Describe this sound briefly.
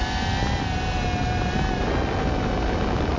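5-inch FPV quadcopter's brushless motors and propellers whining, heard from its onboard camera over wind rumble on the microphone.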